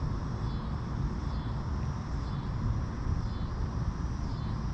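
Spinning fishing reel cranked slowly to retrieve a lure: a faint high whir that swells and fades about once a second with each turn of the handle, over a low steady rumble.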